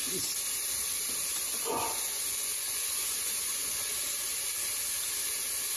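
Onions, shallot and rosemary frying in oil in a stainless steel pot, with a steady, even sizzle.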